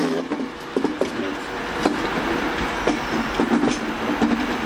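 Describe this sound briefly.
Train at a station platform, running with a steady hum and a low rumble, with a few light clicks.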